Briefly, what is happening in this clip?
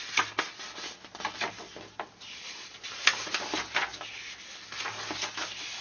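Product packaging being opened and handled.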